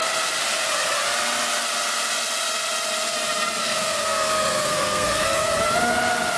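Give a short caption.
FPV quadcopter's brushless motors and propellers whining steadily, heard from a camera mounted on the drone. The pitch wavers up and down as the throttle changes.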